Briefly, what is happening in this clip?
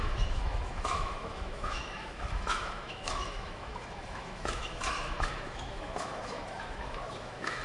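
A pickleball rally: the hard plastic ball popping off paddles and bouncing on the court in a string of sharp pops at uneven spacing.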